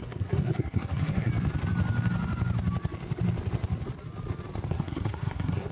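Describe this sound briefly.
Bell UH-1 Huey-type two-bladed helicopter flying overhead, its rotor beating rapidly and steadily.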